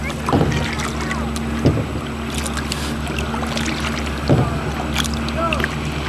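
Kayak paddle strokes: the paddle blades dip and splash into the water a few times, with sharp strokes at irregular intervals over a steady low hum.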